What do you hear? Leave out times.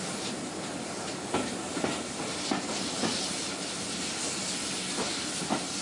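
Heritage railway train running along the line, its wheels clicking over rail joints under a steady rushing hiss.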